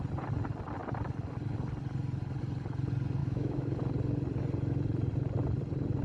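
Engine of the vehicle he is riding, running steadily at cruising speed as it moves along the road, a low steady hum that grows a little louder about three and a half seconds in.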